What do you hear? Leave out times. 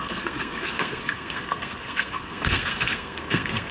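Scattered knocks, scuffs and clicks of someone moving about and handling objects in a wooden shed.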